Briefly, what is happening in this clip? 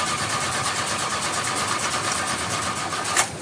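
Bus engine being cranked by its starter motor without catching.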